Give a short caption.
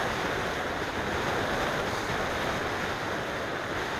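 Rushing airflow over a Mijet slope-soaring glider, picked up as wind noise on its onboard camera's microphone, with no motor.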